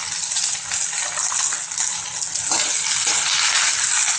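Chopped onions sizzling in hot oil with whole spices in a kadhai, the tempering (tadka) for a dal. A spoon stirring them scrapes and knocks against the pan several times in the second half.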